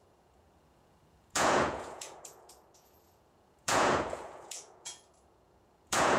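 Three single shots from a Glock 42 .380 ACP pistol, about two and a half seconds apart: slow, deliberate aimed fire. Each shot echoes briefly and is followed by a few light ticks and a short high ring.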